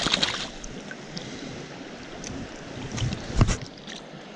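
Splashing in stream water as a brown trout is handled in a landing net, over the steady rush of the stream. A single dull knock comes about three and a half seconds in.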